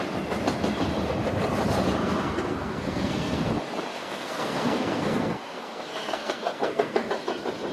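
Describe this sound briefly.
Train rolling past close by, its wheels clacking over the rail joints in a constant rattle.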